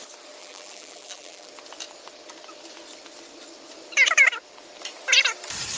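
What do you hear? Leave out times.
Liquid coil cleaner hissing from a sprayer nozzle in bursts.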